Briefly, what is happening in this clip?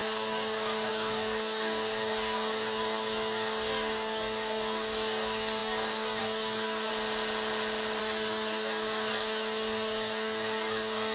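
Paramotor trike's engine and propeller running at a steady throttle in flight, a loud, even drone whose pitch holds constant throughout.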